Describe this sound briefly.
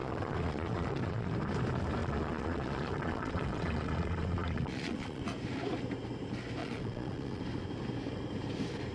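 Square pot of kimchi and pork back ribs boiling under its see-through lid: a steady bubbling hiss.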